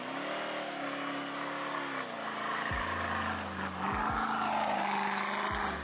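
Toyota LandCruiser engines revving hard in soft sand with wheels spinning, during a snatch-strap recovery of a bogged LandCruiser and boat trailer. The engine note rises at the start, drops off about two seconds in, then climbs again with a rush of spinning tyres and sand toward the end.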